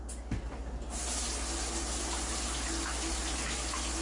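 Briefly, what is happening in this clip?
Kitchen faucet running into a stainless-steel sink while a mushroom is rinsed under it to wash off the dirt.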